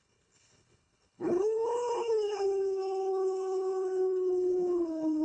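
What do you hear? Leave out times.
German Shepherd howling.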